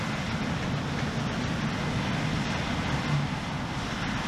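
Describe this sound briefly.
New Holland CR1090 combine harvester working in standing crop, its big six-cylinder diesel and the threshing machinery running under load as one steady drone.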